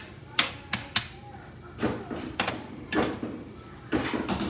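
Metal spoon stirring and basting chicken pieces in a simmering sauce in a nonstick skillet, with a couple of sharp clinks of the spoon against the pan. Brief pitched sounds come in between the clinks.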